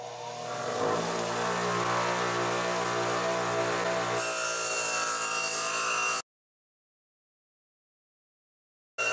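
A 6-inch bench grinder's motor running with a steady hum, its wire wheel brushing the cut edges of a punched sheet-metal stove body with a scratchy hiss from about halfway in. The sound cuts out completely for about three seconds, then the hum and brushing come back near the end.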